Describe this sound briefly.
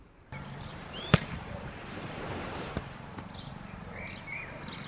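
Outdoor ambience: a swell of rushing noise that rises and dies away.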